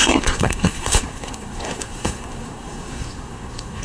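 Clear plastic bag of TV wall-mount bracket hardware crinkling as it is pulled away, trailing off in the first second. Several light clicks of the metal parts shifting in the cardboard box come with it, then a faint one a little after two seconds. After that there are only faint handling sounds.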